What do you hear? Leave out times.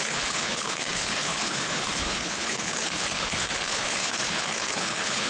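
Steady rushing wash of wind and rain, with scattered sharp ticks and crackles through it and occasional low thumps of wind on the microphone.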